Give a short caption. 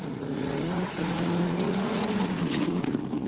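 Subaru Impreza WRX STI rally car's turbocharged flat-four engine revving hard on loose gravel, the pitch climbing and dropping again and again through gear changes and lifts.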